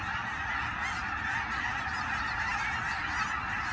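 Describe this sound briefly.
A huge flock of snow geese calling in flight, a dense, steady chorus of overlapping honks.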